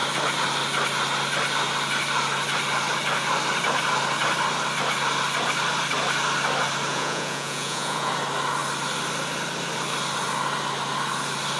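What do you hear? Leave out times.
Pressure washer running steadily: its engine drones under the continuous hiss of the high-pressure water jet striking limestone steps.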